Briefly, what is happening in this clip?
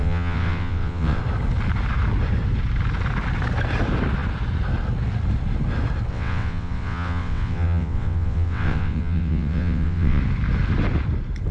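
Wind buffeting the microphone of a mountain bike's ride camera, over the hiss and crunch of tyres on loose dirt and gravel and occasional knocks and rattles from the bike.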